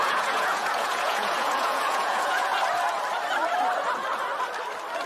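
Large studio audience laughing at a comedy punchline: many voices at once, loud and sustained, easing off near the end.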